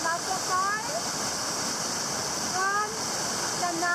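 Waterfall cascading over rocks close by: a steady rush of water. Voices call out briefly over it, about a second in and again near three seconds.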